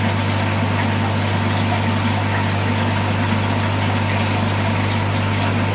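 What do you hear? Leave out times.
Aquarium pump humming steadily, with the wash of moving water over it.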